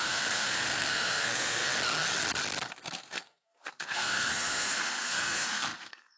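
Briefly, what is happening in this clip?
WLToys 124007 RC truck's brushless electric motor and geartrain whining at speed, heard from onboard, with its tyres hissing over artificial turf.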